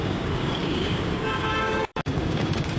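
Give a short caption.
Steady low rumbling outdoor noise, like traffic and open-air bustle.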